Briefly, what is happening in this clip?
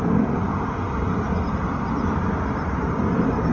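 A steady low rumble of outdoor background noise.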